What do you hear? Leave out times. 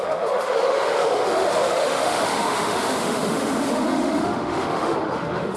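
F-16 Fighting Falcon jet engine roaring as the fighter flies low past overhead.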